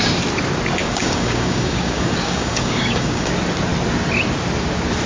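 Outdoor street ambience: a steady low rumble with a few sharp short clicks and brief faint chirps.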